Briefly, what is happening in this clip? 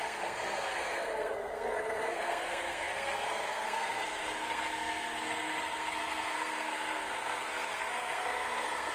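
Electric brushless motor and gear drive of a hand-built RC model tractor whining as it drives.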